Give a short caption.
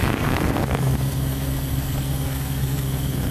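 Tarot 680 Pro hexacopter's six electric motors and propellers humming steadily in flight. Several stretches of rushing wind noise rise and fall over the hum.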